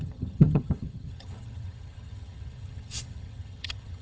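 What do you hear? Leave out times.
Close handling noises.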